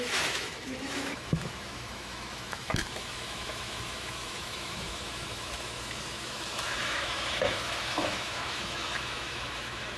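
Food sizzling in a hot pan, a steady hiss, with a few sharp knocks of utensils or cookware, the loudest about 1.5, 2.5 and 7.5 seconds in.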